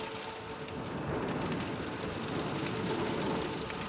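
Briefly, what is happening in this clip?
Heavy earthmoving machinery working: a diesel engine running steadily under load, with a constant high whine over a broad mechanical rumble.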